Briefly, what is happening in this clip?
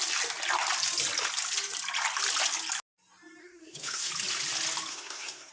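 Dishwashing at a kitchen sink: splashing and sloshing in a basin of soapy water.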